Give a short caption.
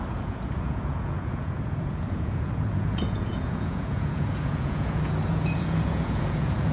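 Steady low rumble of road traffic.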